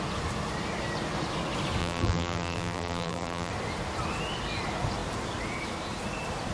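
Distant low rumble of an approaching Class 37 diesel locomotive's English Electric 12CSVT V12 engine, with a brief low bump about two seconds in. Birds chirp over it in short high calls.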